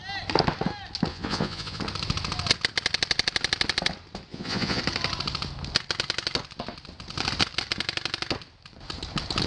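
Paintball markers firing rapid strings of shots, the fastest and most even run lasting over a second from about two and a half seconds in, with more strings throughout.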